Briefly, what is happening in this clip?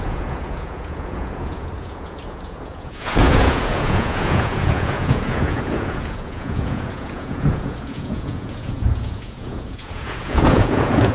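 Thunderstorm with steady rain.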